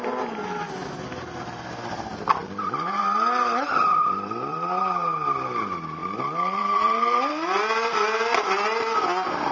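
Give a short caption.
Stunt motorcycle engine revving up and down in long sweeps under a steady high tire squeal as the rider spins and wheelies on pavement.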